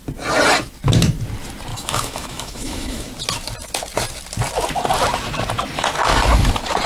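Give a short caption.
A sealed baseball card hobby box being torn open by hand: wrapping and cardboard tearing.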